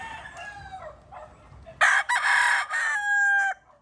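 Gamecocks crowing: a fainter crow in the first second, then a loud, close crow about two seconds in that lasts nearly two seconds and ends on a long held, slightly falling note.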